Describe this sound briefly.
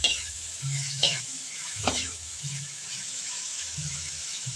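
Tempeh and napa cabbage stir-frying in sweet soy sauce, a steady sizzle in the pan as they are stirred.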